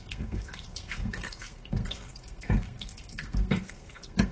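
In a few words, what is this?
hand mixing meat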